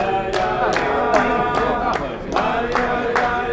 jerusalem - chant de chabbat dans les rues de Jerusalem